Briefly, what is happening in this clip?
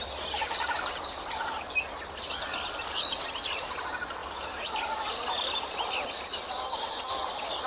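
Many birds chirping and calling.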